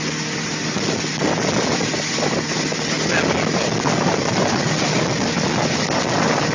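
Motorboat engine running steadily at speed while towing a wakeboarder, heard from aboard with the rush of wind and churning wake. From about three seconds in, the rushing noise grows and covers the engine's hum.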